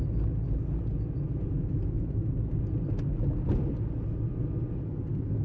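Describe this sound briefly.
Steady engine and tyre rumble heard inside the cabin of a vehicle driving slowly along a paved road.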